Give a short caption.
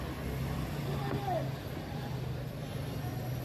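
An engine running steadily with a low hum, amid the background noise of an open-air market and faint voices.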